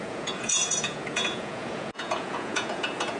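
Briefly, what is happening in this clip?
A metal spoon clinking and ticking against a glass measuring jug while stirring lemon juice into milk, in quick irregular runs.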